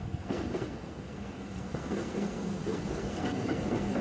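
Kintetsu limited express electric train approaching and running past, its wheels clacking over the rail joints and points, growing louder from about one and a half seconds in.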